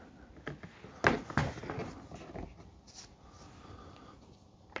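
Hard plastic office-chair parts being handled, the armrest bumping against the backrest frame: two knocks a little over a second in, then a few lighter clicks and taps.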